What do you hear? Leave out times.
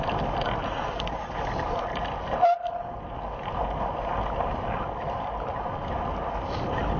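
Continuous riding noise from a mountain bike moving along a snowy trail, heard through a camera mounted on the bike or rider: wind on the microphone mixed with tyre and bike rattle.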